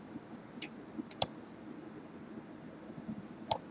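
A few sharp computer-mouse clicks over near silence: a faint one about a second in, a quick pair just after, and one more near the end.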